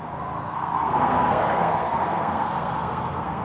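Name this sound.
truck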